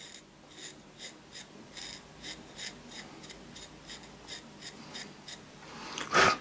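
Extrema Ratio Task C knife edge shaving forearm hair: a quick series of short, crisp scrapes, about three a second. The blade is still shaving-sharp after cutting cardboard. A single louder thump comes near the end.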